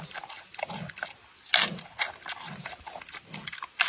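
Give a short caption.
Giant panda eating bamboo.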